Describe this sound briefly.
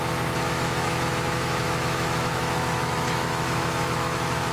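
BWM Pro100 chipper shredder's petrol engine running at a steady, even speed with no wood being fed in.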